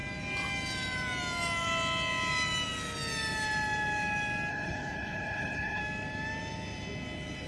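Electric motors and propellers of FPV model aircraft whining at several pitches that drift slowly, falling through the middle and lifting again near the end, over a steady low noise.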